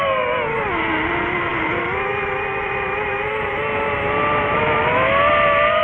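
DJI FPV quadcopter's motors and propellers whining steadily; the pitch drops about half a second in, then climbs back up over the next few seconds.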